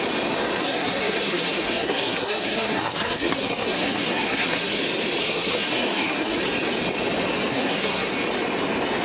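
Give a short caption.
Empty centerbeam lumber cars of a freight train rolling past at speed: a loud, steady rumble of steel wheels on the rails.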